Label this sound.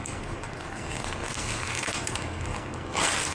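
plastic bag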